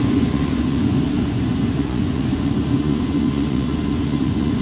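Rooftop gas heating unit running with its newly replaced draft inducer motor spinning and the burners lit: a steady low hum and rumble.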